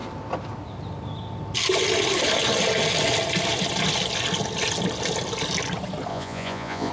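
Water poured from a bucket into a pool pump's strainer basket housing: a sudden gush starting about one and a half seconds in, tapering off toward the end. The pump is being filled with water to prime it before it is started.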